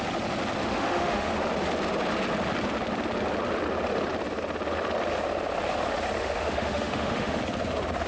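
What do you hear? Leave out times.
UH-60 Black Hawk helicopters flying low overhead and setting down, their rotors and engines making a loud, steady noise.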